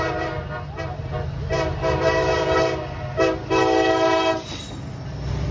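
Diesel locomotive's air horn sounding a chord in three main blasts, the last ending about four and a half seconds in, over the low rumble of the moving train.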